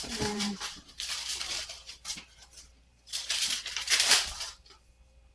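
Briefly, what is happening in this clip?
Paper bills and envelopes rustling as they are handled: a few light taps.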